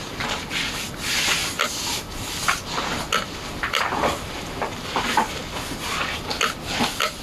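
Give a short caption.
Irregular sharp clicks and light taps, about a dozen scattered unevenly, with faint soft scraping between them.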